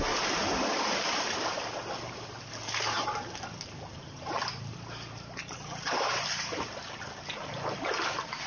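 A person diving headfirst into a river with a loud splash and the churn of water dying away, followed by a few splashes of swimming strokes every second or two.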